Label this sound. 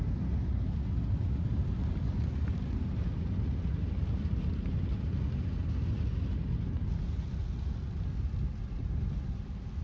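car wind noise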